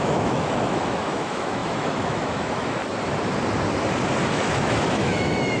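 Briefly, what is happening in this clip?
Sea waves breaking and washing up a sandy shore.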